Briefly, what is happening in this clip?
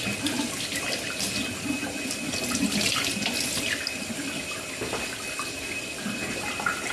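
Kitchen faucet running into a stainless steel sink as raw pork chops are rinsed under it, a steady splashing with a thin whistle-like tone.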